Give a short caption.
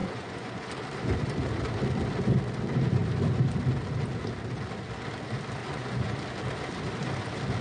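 Thunderstorm: steady heavy rain with rolling thunder.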